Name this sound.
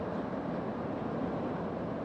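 monorail train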